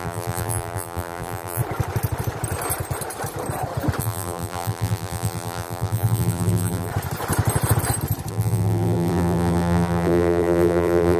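Small motorcycle engine running on the move, with a rapid low pulsing beat. About eight seconds in, it speeds up and gets louder and steadier.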